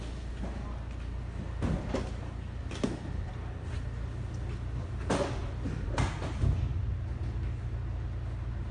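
About half a dozen sharp bangs and knocks as cartons are handled inside a steel shipping container, the loudest about five and six seconds in, over a steady low hum.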